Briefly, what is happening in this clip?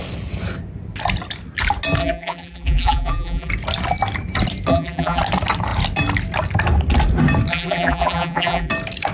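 Slime being squished and pressed, making wet clicking and popping sounds that build up after a quiet, hissy start.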